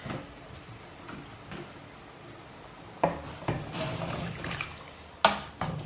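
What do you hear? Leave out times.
Water poured from a jug into a stainless steel pot of turkey pieces.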